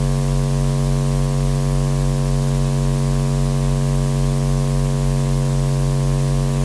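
Steady electrical mains hum with a stack of evenly spaced overtones, unchanging in pitch and level, from the live commentary's sound system.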